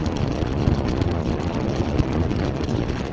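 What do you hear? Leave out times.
Mountain bike riding down a trail: a steady rush of tyre and wind noise, with a few sharp knocks and rattles from the bike over bumps.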